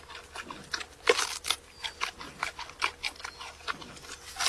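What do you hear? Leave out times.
Giant panda chewing a bamboo shoot, close up.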